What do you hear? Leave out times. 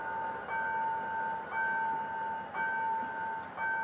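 Level-crossing warning bell ringing in quick, even strokes, a two-tone ring that keeps going, over the rumble of passenger coaches rolling past.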